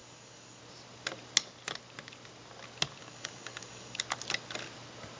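Plastic LEGO pieces clicking as 1x2x2 wall elements are handled and pressed onto a plate: a run of small, sharp, irregular clicks starting about a second in.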